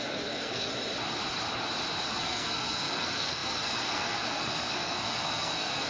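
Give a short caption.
Jet engine running steadily.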